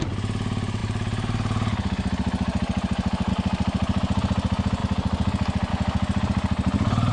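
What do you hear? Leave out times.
Dirt bike engine running at low, steady revs with an even pulsing beat as the bike is ridden slowly over rocks.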